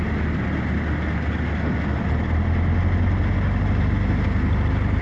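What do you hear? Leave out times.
Caterpillar 966F wheel loader's diesel engine running steadily as it drives and dumps a bucket of crushed stone into a dump truck, its pitch shifting a few times as it works.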